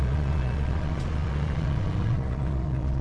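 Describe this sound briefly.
Semi truck's diesel engine droning inside the cab while driving.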